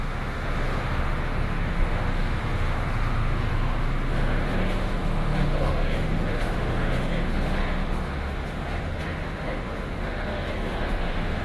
Xinsheng Rd., Taitung City - In front of the convenience store
In front of supermarket convenience, Traffic Sound, Moon Festival
there are many people on the road in the evening, Barbecue
7 September 2014, 21:28